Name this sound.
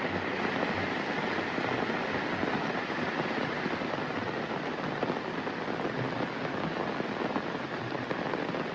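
rain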